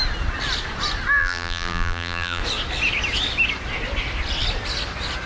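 Many faint bird calls, short chirps scattered throughout, over a steady low background rumble, with one brief louder call at the very start.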